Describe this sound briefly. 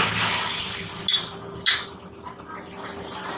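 Someone eating stir-fried noodles close to the microphone: mouth and chewing sounds.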